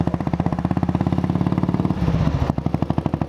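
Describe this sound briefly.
Junak M10 motorcycle's single-cylinder four-stroke engine running steadily under way.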